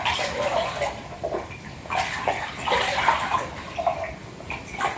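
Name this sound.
bath water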